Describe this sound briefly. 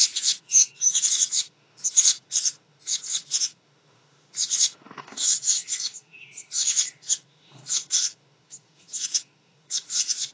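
House wren nestlings begging at close range from the nest inside the camera housing.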